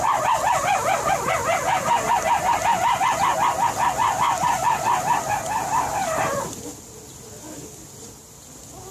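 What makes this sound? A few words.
bird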